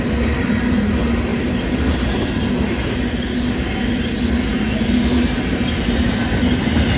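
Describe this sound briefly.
Freight train of loaded coal cars rolling past, the wheels and cars rumbling and clattering, growing steadily louder.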